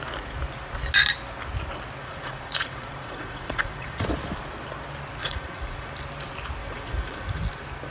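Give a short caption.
Close-up eating sounds of rice and siomai being eaten by hand: quiet chewing and mouth noises broken by scattered sharp clicks and clinks.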